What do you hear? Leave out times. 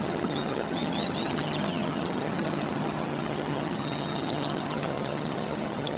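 Birds chirping and trilling, faint, over a steady low background hush.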